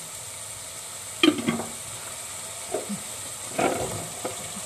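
Minced meat with tomato paste frying in a stainless steel pot, a steady sizzle, with a few short knocks and clatters, the loudest about one and a half seconds in. Diced carrots are tipped into the hot pot near the end.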